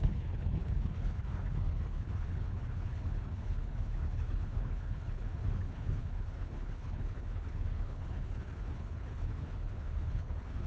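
Steady low rumble of a moving car, engine and tyres on the road, heard from inside the cabin.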